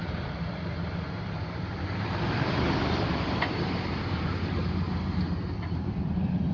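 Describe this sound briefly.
A 1999 Dodge Ram 1500's 5.9-litre V8 gas engine running, revved up and back down several times.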